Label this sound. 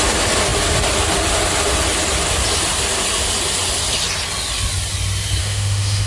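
garden hose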